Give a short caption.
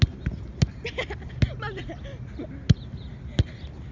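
A soccer ball being juggled in the air between players, kicked and headed back and forth.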